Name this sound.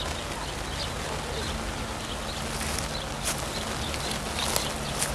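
outdoor ambience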